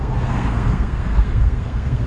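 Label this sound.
traffic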